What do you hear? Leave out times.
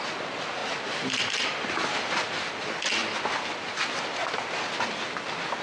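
Steady background hiss of a room with several short, sharp clicks scattered through it.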